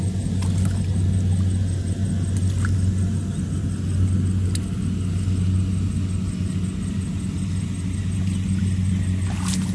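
An engine running steadily with an even low hum that holds one pitch throughout, with a few faint clicks over it.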